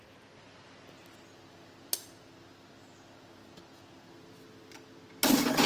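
Electric mixer grinder switched on near the end, running loudly as it blends sweet lime pulp in its jar. Before that, one sharp click about two seconds in.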